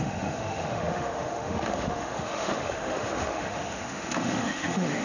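Radio-controlled rock crawlers' brushed electric motors and geartrains whirring as they drive through snow, a steady hiss with a faint wavering whine and a few sharp clicks.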